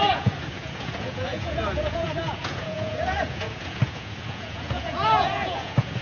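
Footballers shouting and calling to each other across the pitch, loudest about five seconds in, with a few sharp thumps of the ball being kicked.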